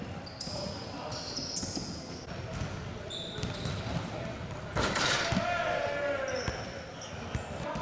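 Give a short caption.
Live basketball game sound in an echoing gym: a ball bouncing on the hardwood, sneakers squeaking, and players and onlookers shouting.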